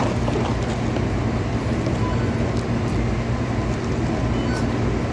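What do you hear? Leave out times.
Steady low hum and hiss of restaurant background noise.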